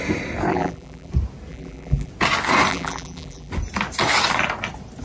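Cat pawing and nosing at a round cardboard food-puzzle toy loaded with kibble, making short irregular bursts of rattling and scraping.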